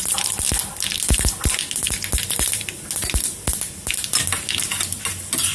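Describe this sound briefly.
Mustard seeds and split dal frying in hot oil in a small steel kadai, a tempering.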